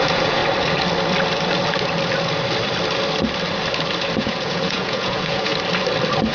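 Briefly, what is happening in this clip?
Underwater ambience on a scuba dive.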